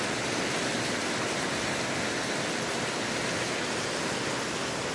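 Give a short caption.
Rapids of a river running high and fast, whitewater rushing over rocks in a steady, unbroken hiss.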